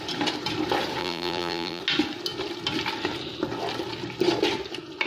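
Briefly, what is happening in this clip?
Wooden spoon stirring diced carrots, potatoes and onion frying in oil in a metal pressure cooker. A steady sizzle runs under irregular scrapes and knocks of the spoon against the pot.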